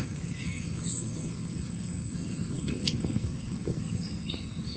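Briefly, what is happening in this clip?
Outdoor orchard ambience: a steady low rumble.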